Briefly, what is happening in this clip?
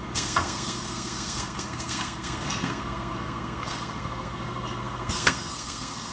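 Rotary dual-head cup filling and sealing machine running: a steady motor hum with irregular sharp clacks and short bursts of air from its pneumatic parts.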